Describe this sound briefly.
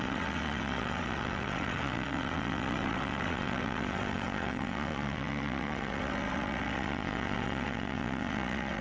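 Small motor scooter engine idling steadily.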